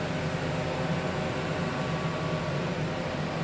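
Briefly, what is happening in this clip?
Steady low machinery hum with faint steady tones above it, from powered-up CNC machine-tool equipment.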